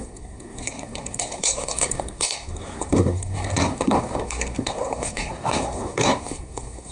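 Hands handling a plastic speed-controller mount and its wires: rustling and scraping, with a few sharp plastic clicks and knocks as the base is fitted back on.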